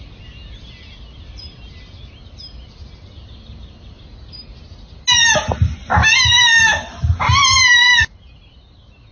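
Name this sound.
kitten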